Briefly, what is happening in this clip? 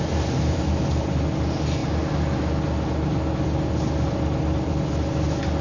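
Scania L94UB bus's nine-litre five-cylinder diesel engine running steadily while the bus is under way, with a few faint clicks and rattles over the engine sound.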